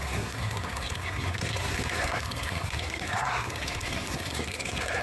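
Domestic geese honking a few times: a short call about one and a half seconds in, a louder honk in the middle, and another short one near the end.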